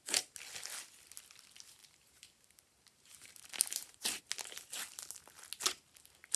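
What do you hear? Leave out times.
Hands squishing and poking a big mass of glossy clear-base slime, giving irregular flurries of sharp wet clicks and pops as trapped air pockets burst. There are brief quieter pauses about a third and half way through.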